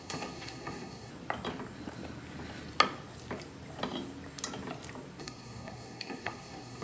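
A black cooking spoon stirring chicken in a stainless steel pot, with scattered light clicks and knocks as it scrapes and taps the pot, the sharpest knock about three seconds in.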